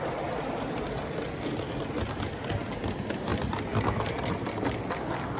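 Gauge 1 live steam locomotive running along the track with its train, giving a fast, uneven patter of small clicks over a steady low rumble.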